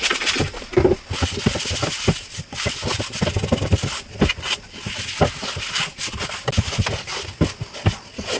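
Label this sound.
wiping cloth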